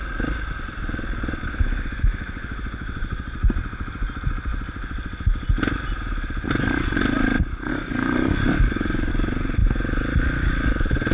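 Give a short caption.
Dirt bike engine heard from on board while riding a rough dirt track, the throttle opening and closing as it revs up and down, with a few brief throttle-offs. Knocks and clatter from the bike over the bumps and wind rumble on the microphone run under it.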